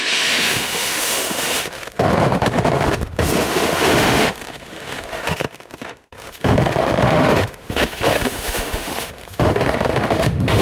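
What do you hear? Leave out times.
Skis scraping along a metal handrail and crunching on packed snow, in several separate runs that start and stop abruptly.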